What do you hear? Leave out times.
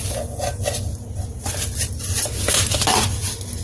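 Rubber-gloved hands squishing and kneading a thick, foamy paste of Comet cleanser, Fabuloso and Ariel detergent, giving irregular wet clicks and crackles with a few sharper smacks.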